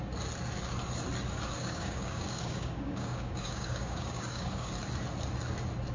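Hand-cranked manual burr coffee grinder grinding whole coffee beans to a medium-fine setting, the crank turning continuously.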